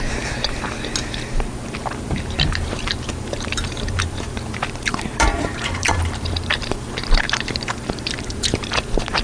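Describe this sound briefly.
Close-up eating sounds.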